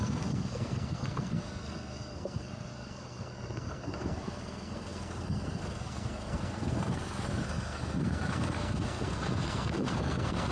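Maruti Suzuki Alto's small three-cylinder engine running as the car drives along a rough forest dirt track, with low rumbling and wind buffeting the microphone. The rumbling grows louder over the last few seconds.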